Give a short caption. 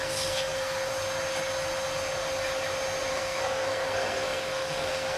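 Vacuum cleaner running steadily with a constant whine, its narrow nozzle drawn over the mesh dust filter of a PC case's front panel to suck off the dust.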